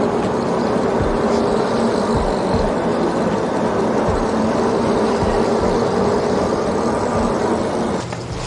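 Steady riding noise from an electric-assist bike under way: wind and tyre rush with a faint motor hum, easing off about seven and a half seconds in.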